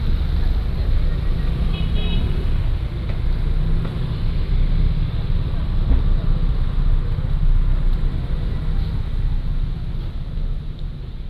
Sec., Zhongzheng Rd., Changhua City - Walking in the square
Walking in the square in front of the station, Traffic sound, fountain